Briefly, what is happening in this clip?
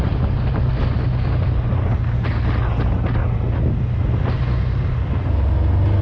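Side-by-side UTV engine running steadily at road speed, heard from inside the cab with wind and road noise.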